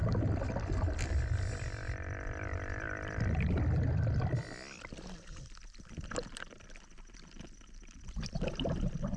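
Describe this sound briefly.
Scuba diver breathing underwater.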